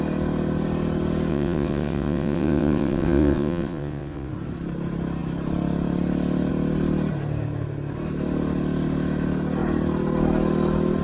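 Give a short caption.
Yamaha WR250R's 250 cc single-cylinder four-stroke engine running under riding load, the engine note dropping off and picking up again several times as the throttle is eased and reopened.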